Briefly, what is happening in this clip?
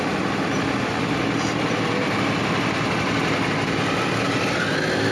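Motorcycle engine heard from a camera mounted on the bike, pulling away at low speed with its pitch rising and falling through the gears.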